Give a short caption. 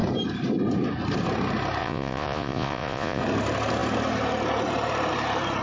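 Mahindra 275 DI three-cylinder diesel tractor engine running hard while hauling a loaded trolley.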